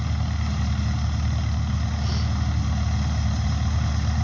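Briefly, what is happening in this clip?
Vintage Allis-Chalmers tractor's engine running steadily as it tows and drives an old pull-type header harvesting grain, getting gradually louder as it approaches.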